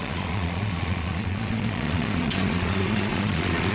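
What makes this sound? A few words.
vehicle engine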